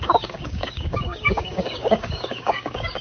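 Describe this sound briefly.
A flock of chickens clucking at feeding time, many short calls overlapping throughout, with a few sharp knocks among them.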